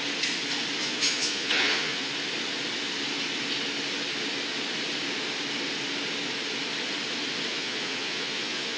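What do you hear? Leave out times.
Steady rushing noise from the hot shop's gas-fired glory hole and furnace.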